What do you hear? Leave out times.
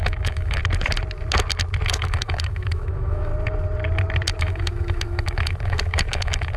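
Beaster BS11 electric scooter riding over beach sand, heard from a camera mounted on it: a heavy low rumble with many knocks and rattles from the bumps, over a faint wavering whine.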